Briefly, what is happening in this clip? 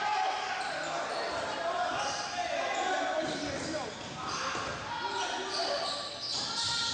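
Basketball game in a gym: many voices of players and spectators shouting and calling over each other, with the basketball bouncing on the court floor.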